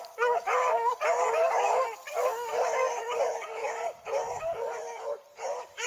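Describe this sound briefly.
A pack of four beagles baying together as they run a track, many overlapping cries at once.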